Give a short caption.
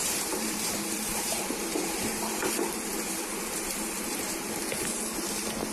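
Pasta, egg and masala sizzling in a non-stick frying pan while being stirred with a wooden spatula, a steady hiss with a few light taps and scrapes of the spatula.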